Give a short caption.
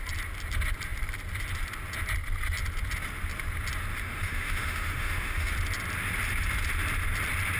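Wind buffeting a helmet-mounted camera's microphone during a downhill mountain-bike descent, with the hiss of tyres rolling over dirt and gravel that swells and fades with speed, and a few sharp knocks from the bike over rocks.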